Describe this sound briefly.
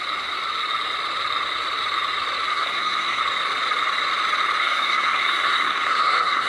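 O gauge model Class 47 diesel locomotive running by with a goods train: a steady high-pitched whine from its electric motor and gearbox mixed with wheels rolling on the track. It grows louder as the train nears.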